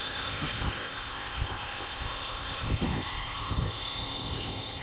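Blade Fusion 550 electric RC helicopter running, its main rotor and brushless motor making a steady drone with a high whine as it sets down, its main blades out of track. The whine stops near the end.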